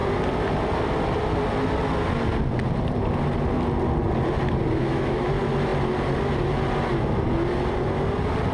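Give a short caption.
Dirt modified race car's V8 engine heard from inside the cockpit, running hard at racing speed.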